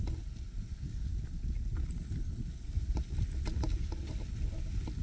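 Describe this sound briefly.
Mountain bike rolling fast down a dirt forest trail: a steady low rumble of knobby tyres and wind on the camera microphone, with frequent knocks and rattles from the bike going over bumps.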